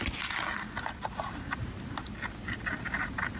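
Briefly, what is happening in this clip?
Scissors snipping thin tissue paper along the edge of a cardstock piece: a scatter of small, sharp snips.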